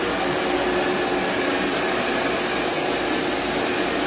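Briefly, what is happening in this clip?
Hand-held hair dryer running steadily as it blows hair dry.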